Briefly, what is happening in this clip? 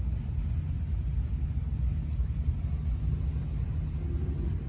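Motor yacht under way: a steady low rumble of engine and hull noise, with a faint hum that comes and goes.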